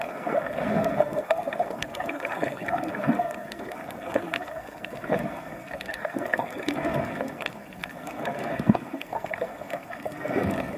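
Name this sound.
water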